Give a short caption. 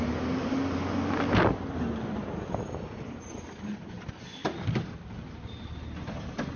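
Front-loader garbage truck with a Curotto-Can cart arm, its engine running with a pitched whine that rises and falls as it revs to drive the hydraulics.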